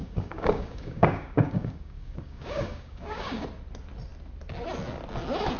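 Zipper of a Delsey SkyMax 2.0 softside carry-on suitcase being pulled around the case to open it, in a couple of long zipper runs in the second half. A few knocks in the first couple of seconds come as the bags are handled.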